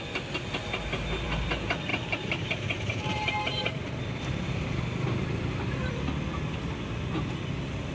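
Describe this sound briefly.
City road traffic: motorcycles, scooters and cars going past.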